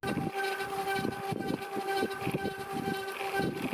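Bicycle riding over asphalt, heard from a handlebar-mounted camera: a steady pitched hum from the moving bike runs throughout, over low, uneven rumbling from wind buffeting the microphone. The sound cuts in suddenly just after the start.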